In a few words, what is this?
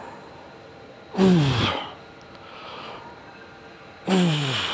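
grunting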